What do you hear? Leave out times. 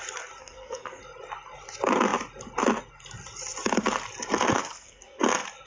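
Crunching of a reshaped ice block coated in matcha powder being bitten and chewed: a few soft crunches early.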